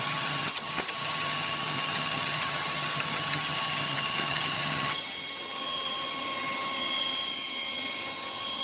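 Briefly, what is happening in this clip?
Woodworking spindle shaper running steadily with a constant whine.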